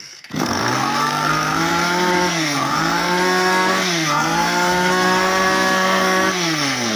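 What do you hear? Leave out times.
Iseki 261 26cc two-stroke brush cutter engine pull-started. It runs fast with two brief dips in speed.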